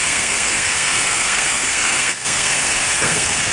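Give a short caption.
Steam locomotive letting off steam.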